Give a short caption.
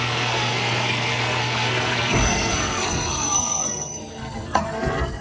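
Doosan Puma 2500 XLY CNC lathe running.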